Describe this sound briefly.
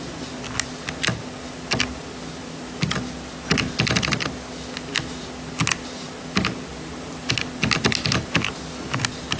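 Keys of a Casio fx-991EX ClassWiz scientific calculator being pressed to type in a sum: faint irregular clicks, some single and some in quick runs, over a faint steady hum.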